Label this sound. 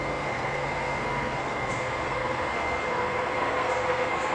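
vehicle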